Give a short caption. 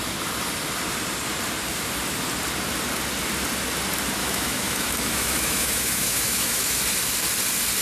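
Model railway trains running on the layout close to the microphone: a steady rattling rush of wheels and motors on the track.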